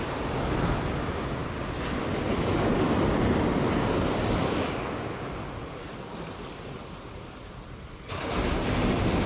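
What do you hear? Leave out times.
Ocean surf breaking and washing up a rocky beach, with wind buffeting the microphone.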